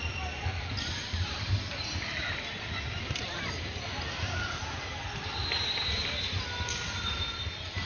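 Indoor basketball game: the ball bouncing on a hardwood gym floor and sneakers squeaking, with background voices echoing in a large hall.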